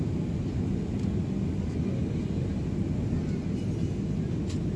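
Jet airliner taxiing at low power, heard inside the cabin: a steady low rumble of the engines and airframe with no change in thrust.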